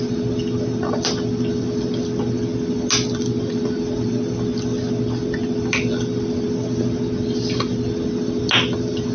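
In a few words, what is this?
cornstarch chewing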